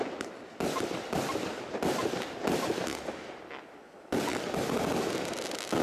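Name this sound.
fireworks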